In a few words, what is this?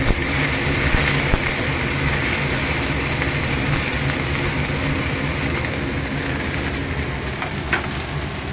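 frying food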